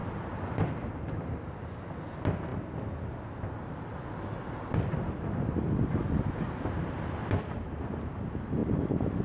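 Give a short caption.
Aerial firework shells bursting.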